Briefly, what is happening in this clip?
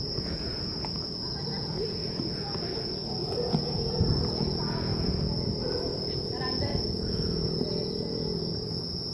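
Insects singing in a steady, high-pitched chorus, one unbroken drone.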